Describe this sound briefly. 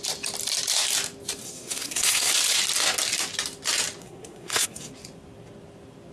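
Food packaging being unwrapped by hand: shrink-wrap and label tearing off a ceramic rice pot, with scattered light clicks and knocks of the pot and its wooden lid.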